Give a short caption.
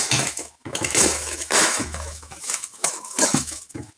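A Panini Mosaic football hobby box being torn open by hand and its wrapped packs pulled out.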